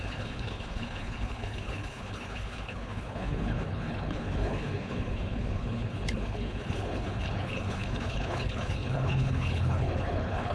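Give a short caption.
Hot air rework station blowing at 350 °C onto a phone board.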